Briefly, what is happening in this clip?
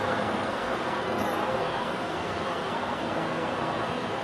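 Steady, even city traffic noise with no distinct events.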